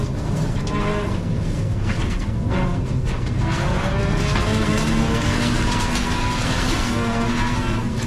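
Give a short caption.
Bilcross race car heard from inside the cabin.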